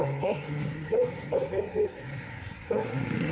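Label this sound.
dog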